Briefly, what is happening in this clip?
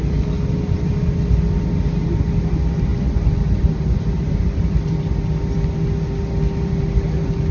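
Cabin noise inside an Airbus A320 taxiing at idle thrust: a steady low rumble with a constant hum over it.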